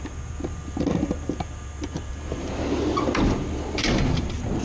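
Hand tools clinking as pliers are laid back in a steel tool-chest drawer, then the drawer sliding shut and stopping with a sharp clack about four seconds in.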